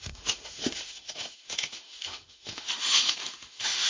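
A cardboard box being opened by hand, with irregular scraping, crinkling and tearing of cardboard and packaging. Near the end it turns into a louder, steady rustling hiss as the packed hot plate is pulled out of the box.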